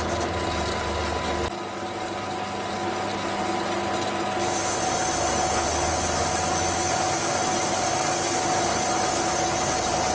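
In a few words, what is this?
lathe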